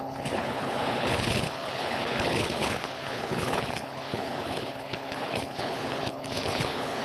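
Bissell PowerLifter upright vacuum running through its hose and crevice tool, sucking up dust, sequins and small beads from a shag rug: a steady motor hum with rapid crackling and clicking as the grit is pulled into the nozzle.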